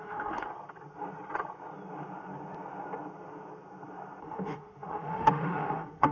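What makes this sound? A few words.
sewer camera cable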